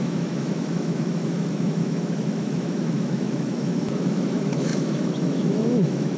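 Steady outdoor background noise, a low rumbling hiss, with faint steady insect tones high up. A brief pitched sound rises and falls about five and a half seconds in.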